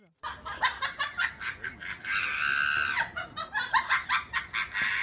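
A person giggling in quick, high-pitched bursts, with one longer held squeal about two seconds in.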